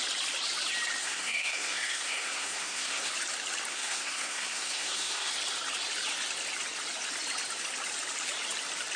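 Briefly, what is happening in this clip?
Steady trickling of stream water.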